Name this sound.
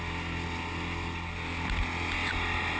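motorboat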